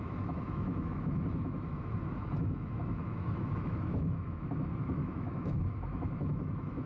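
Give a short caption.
Steady road noise inside a car driving at highway speed: tyres and engine running with an even drone.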